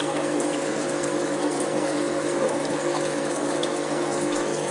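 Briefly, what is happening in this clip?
Aquarium water trickling and splashing steadily, with a few small drips, over a steady low hum.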